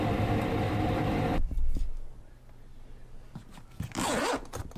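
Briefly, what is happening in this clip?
Amana gas furnace running.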